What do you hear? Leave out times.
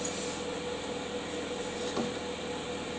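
Steady electrical hum from a switched-on machine, with a few faint clicks and taps.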